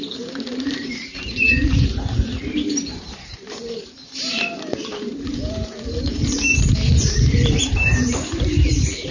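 Racing pigeons cooing over and over, with short high chirps mixed in and louder bursts of wing flapping about one and a half seconds in and again in the second half.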